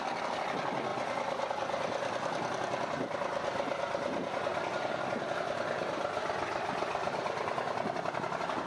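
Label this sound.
truck engine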